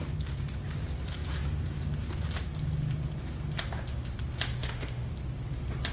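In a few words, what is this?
plastic bag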